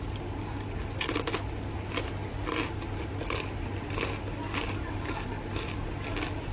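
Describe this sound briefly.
Close-up chewing of crisp, crunchy food.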